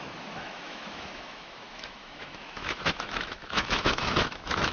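Plastic wrap bag crinkling and rustling as fish pieces are shaken inside it to coat them, in irregular bursts through the second half, over a steady hiss.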